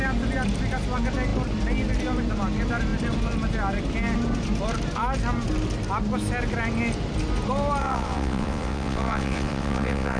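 Bus engine and road rumble heard from inside the moving bus, steady and low, under a man talking.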